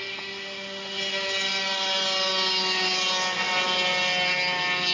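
Small two-stroke moped engine running at a steady speed, growing louder about a second in and holding there.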